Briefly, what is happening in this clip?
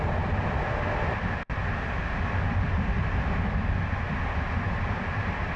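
Passenger train running on the rails, heard from inside the carriage.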